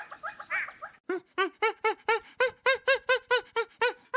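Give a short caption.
Animal calls in two stretches.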